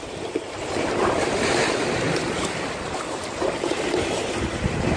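Wind buffeting the microphone over sea waves washing against breakwater rocks, with a few faint clicks.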